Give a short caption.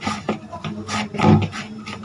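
Hands kneading and pressing a soft risen dough in a plastic bowl to knock the air out of it: irregular dull thumps and knocks as the dough is pushed down and the bowl shifts on the counter.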